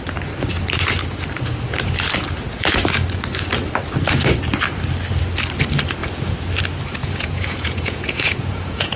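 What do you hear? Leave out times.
Soft clay being pried out of a silicone honeycomb mould.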